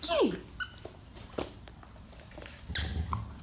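Squeaker in a stuffed dog toy squeaking as dogs chew on it: a few short, high squeaks, the loudest about two and a half seconds in.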